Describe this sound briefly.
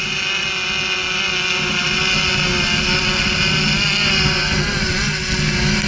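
Quadcopter drone with guarded propellers hovering close by.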